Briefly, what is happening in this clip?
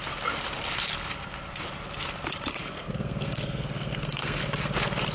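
Long red radishes being pulled out of dry soil by hand, with roots tearing free and clods crumbling and pattering down in a run of small crackles.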